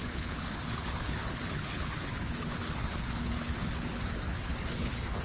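Fountain water pouring from a giant suspended-tap sculpture and splashing into its basin: a loud, steady rush and splash.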